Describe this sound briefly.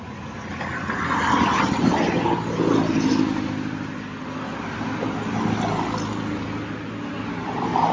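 Road traffic passing close by, over a steady low engine hum.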